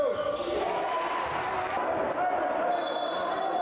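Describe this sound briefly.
Echoing gym ambience of a basketball game: indistinct overlapping voices of players and spectators, with a basketball bouncing on the hardwood court.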